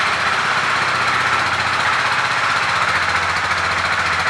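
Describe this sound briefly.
2018 KTM RC 390's single-cylinder four-stroke engine idling steadily.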